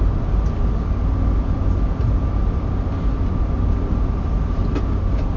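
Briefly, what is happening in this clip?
Steady low drone of an Incat wave-piercing catamaran car ferry under way, heard inside its passenger lounge, with a thin steady whine above it and a few faint clicks.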